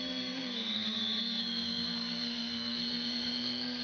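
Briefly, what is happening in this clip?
FPV quadcopter's electric motors and propellers running, picked up by the camera on the craft itself.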